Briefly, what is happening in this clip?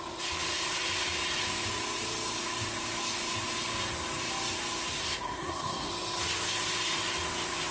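Paasche H airbrush hissing as it sprays ink, the hiss easing and coming back several times as the painter works the trigger, over the steady hum of a small airbrush compressor.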